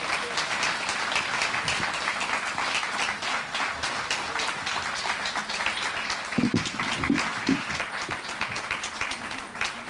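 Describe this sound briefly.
Audience applauding: many hands clapping steadily throughout.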